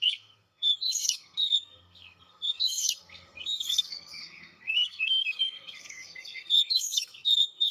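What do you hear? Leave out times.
Oriental magpie-robin (kacer) singing loudly and almost without pause: a rapid, varied run of whistled phrases and sharp notes, broken by short gaps.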